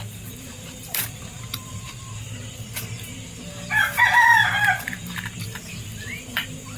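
A rooster crows once, about four seconds in, a pitched call lasting about a second. A sharp click comes about a second in, over a steady low hum.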